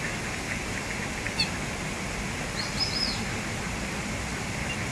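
A few faint, short, high bird chirps, one about one and a half seconds in and a quick cluster about three seconds in, over a steady outdoor background hiss.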